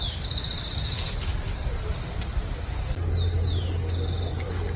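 Wild birds calling: several short, high whistles that fall in pitch, and a fast pulsing high trill in the first half, over a faint steady hiss.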